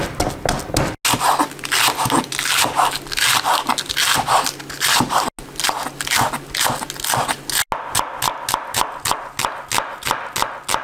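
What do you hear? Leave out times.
A wooden pestle pounding garlic cloves in a ridged ceramic mortar.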